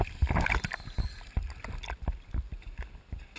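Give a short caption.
Sea water sloshing and slapping against a diver's camera at the surface in a choppy swell: a loud rush of water as it breaks the surface.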